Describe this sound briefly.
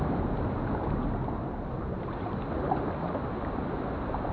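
Kayak paddle strokes and water sloshing against the hull, over a steady rushing of wind noise on the microphone.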